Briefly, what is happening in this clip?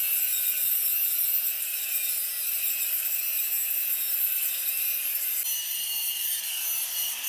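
Hammer blows on a steel trailer axle, about seven ringing strikes in quick succession.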